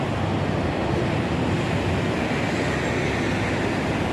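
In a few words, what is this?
traffic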